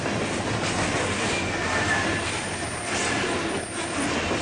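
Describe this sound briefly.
A freight train of covered grain hopper cars rolls past close by, its steel wheels making a steady rumble on the rails.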